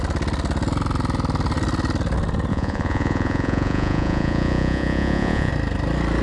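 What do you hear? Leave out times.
Suzuki dirt bike engine being ridden hard, its pitch climbing and dropping over and over as the throttle is opened and closed.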